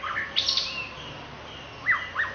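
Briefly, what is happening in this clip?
White-rumped shama singing in two phrases.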